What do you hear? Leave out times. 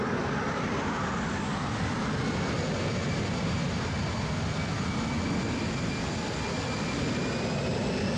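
Airliner engines running loud.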